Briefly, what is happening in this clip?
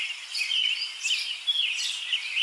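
Birds chirping.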